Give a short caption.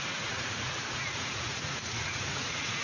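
Heavy rain pouring down and splashing on a waterlogged street, a steady hiss.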